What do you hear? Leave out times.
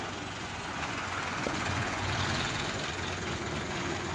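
Diesel bus engine running as the bus moves slowly past close by.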